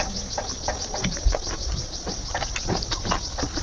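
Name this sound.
insects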